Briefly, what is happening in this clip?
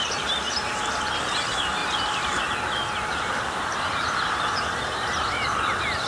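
Many small birds singing and calling at once in a dawn chorus, dense overlapping chirps throughout.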